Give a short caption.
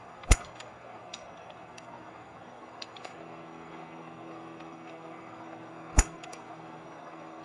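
A fairway wood striking golf balls off range turf.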